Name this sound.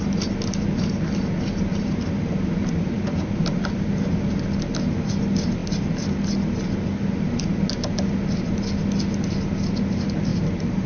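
hex wrench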